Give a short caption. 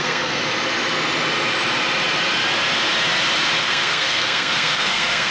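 Simjet 3000 model jet turbine running loud.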